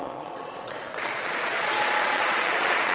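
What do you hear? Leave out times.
Audience applauding.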